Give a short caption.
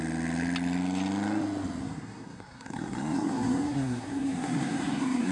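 Off-road buggy's engine revving hard under load as it climbs over a dirt mound.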